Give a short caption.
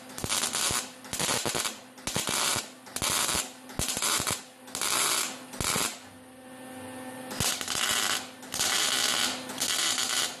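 Wire-feed welder running in bursts on thin sheet steel, joining the patch-panel pieces into one.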